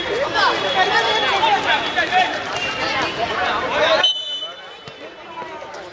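Several men shouting and calling out over one another during play, loud and unintelligible. The voices cut off abruptly about four seconds in, leaving a quieter background.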